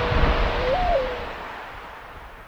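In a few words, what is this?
bird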